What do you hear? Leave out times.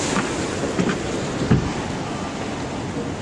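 Tsunami floodwater surging and churning through a harbour of fishing boats: a loud, steady rush of water.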